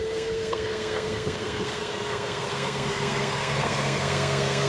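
Mercedes-Benz Sprinter minibus engine running as the van drives along a dirt track. A low engine hum comes in a little past halfway, over a steady rushing noise.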